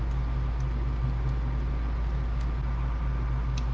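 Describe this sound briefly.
Steady whir of the Creality Ender 3 Max's cooling fans running with the hot end heated, with a low hum beneath and a few faint light clicks.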